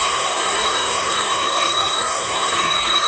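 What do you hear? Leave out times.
Hot-air heat gun blowing steadily with a thin motor whine, heating the covering on a lithium-ion battery pack.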